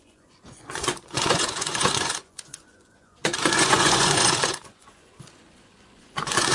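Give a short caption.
Domestic straight-stitch sewing machine stitching a seam along the edge of a thin fabric sleeve piece.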